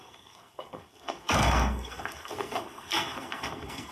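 A door banging shut: one loud bang with a heavy low thud about one and a half seconds in, then a smaller sharp knock a little over a second later.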